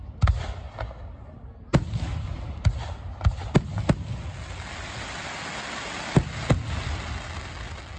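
Aerial firework shells bursting in quick succession, about nine sharp bangs. Partway through a dense crackling hiss from crackle stars builds up, then fades near the end.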